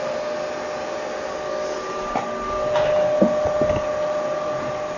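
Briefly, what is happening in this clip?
Graphics-card cooling fans on an open-frame crypto-mining rig running steadily, a whir with a faint steady whine.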